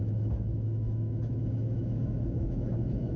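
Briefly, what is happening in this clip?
Cabin noise of a Boeing 737-700 moving on the ground: a steady low rumble from the CFM56-7B engines at idle thrust.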